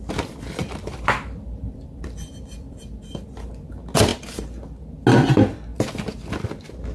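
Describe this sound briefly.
A cardboard phone box being handled and opened: a cleaver blade slitting the seal sticker, with tearing, scraping and rustling of thin card, and scattered taps and knocks.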